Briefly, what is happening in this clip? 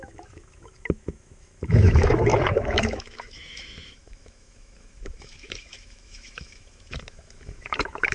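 Underwater sound of a scuba diver's regulator.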